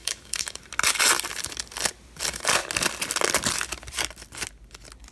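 A basketball card pack's wrapper being torn open and crinkled by hand, in several loud rustling bursts that die down near the end.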